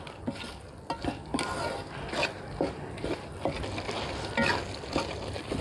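Wooden spatula stirring boondi through thick sugar syrup in a metal pot, with irregular soft knocks and scrapes against the pot about once or twice a second. A faint sizzle runs underneath as the boondi cooks in the syrup until it soaks it all up.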